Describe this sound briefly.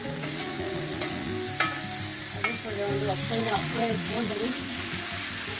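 Food frying on a hot flat-top griddle, with metal tongs and a blade clicking and scraping on the steel.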